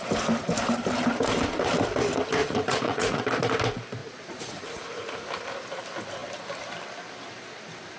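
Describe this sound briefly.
Grapefruit juice glugging out of a bottle into a large plastic jug of ice.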